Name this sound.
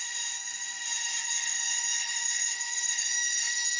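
bandsaw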